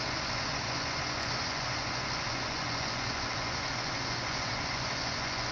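A vehicle engine idling steadily under an even hiss.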